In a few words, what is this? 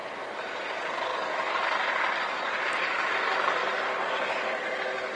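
helicopter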